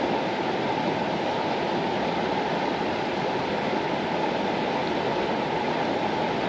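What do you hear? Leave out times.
River water flowing over its bed: a steady, even rush of water that does not change.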